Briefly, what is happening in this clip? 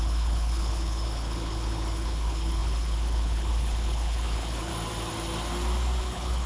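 Two coupled Class 172 Turbostar diesel multiple units pulling away from the station under power.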